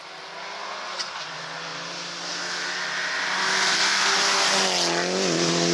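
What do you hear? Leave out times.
Rally car engine at high revs as the car approaches at speed.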